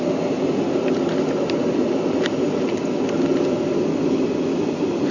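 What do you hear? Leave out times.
Steady rumble of a moving passenger train, heard from inside the carriage, with scattered light clicks and ticks.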